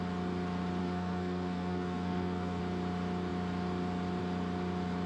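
Kubota GL14000 diesel generator running steadily under a load of about 4,000 watts, a constant low hum with a steady higher tone over it.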